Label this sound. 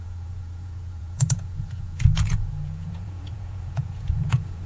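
keyboard and mouse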